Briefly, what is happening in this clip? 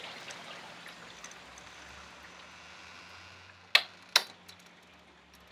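Heavy rain falling steadily on a wooden deck, heard through an open door.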